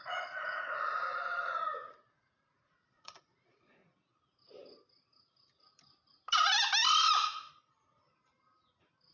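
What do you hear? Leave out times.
Green junglefowl crowing.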